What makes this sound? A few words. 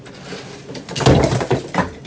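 flue pipe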